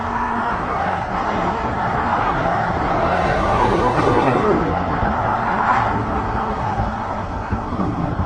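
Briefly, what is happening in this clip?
Dual-carriageway traffic.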